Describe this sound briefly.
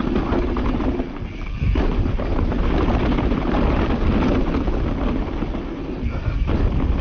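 Mountain bike rattling down a rough dirt trail: a steady loud clatter of the bike and tyres over rocks and roots, with a few short squeaks.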